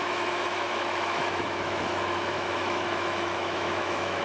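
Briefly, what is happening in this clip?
Cummins six-cylinder turbo diesel engine of a self-propelled crop sprayer running.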